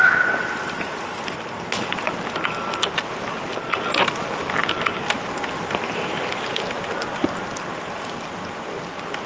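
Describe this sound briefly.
Wood campfire crackling faintly in a metal fire ring.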